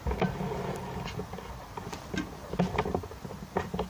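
Handling noise from a camera being picked up and turned: a low rumble with a few sharp knocks, three of them standing out.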